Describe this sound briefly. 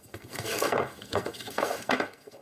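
Close handling sounds of wiring work on a small FPV quadcopter frame.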